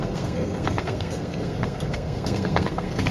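Volvo Olympian double-decker bus driving, heard from the upper deck: a steady low engine rumble with frequent sharp clicks and rattles from the bodywork and fittings.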